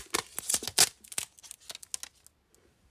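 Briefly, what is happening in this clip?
Close rustling and scratching handling noise right at the microphone.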